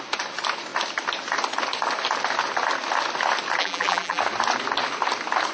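A small crowd applauding, many separate hand claps in an irregular patter that starts suddenly.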